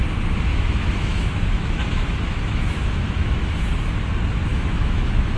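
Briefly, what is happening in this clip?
Coach bus diesel engine running steadily as the bus crawls down a ferry's steel ramp, a continuous low rumble.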